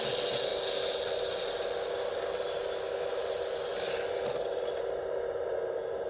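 Motor-driven saw of an RC excavator's grapple-saw head cutting through a tree branch: a loud, even hissing buzz that starts abruptly and stops about four and a half seconds in as the cut finishes. A steady mechanical hum runs underneath.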